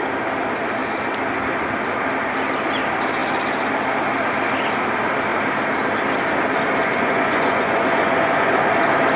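Three Conrail diesel locomotives leading a freight train, heard from a distance as a steady rumble that grows slowly louder as the train approaches. A bird chirps briefly about two and a half seconds in and again about eight and a half seconds in.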